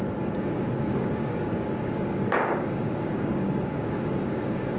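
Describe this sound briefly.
Orthodontic wire and pliers clicking a few times, short sharp ticks as the Adams clasp wire is bent and pressed against a plaster dental cast, over a steady background hum.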